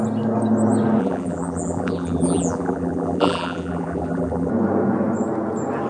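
A four-engine turboprop airplane passing overhead: a steady, low droning hum from its propellers and engines.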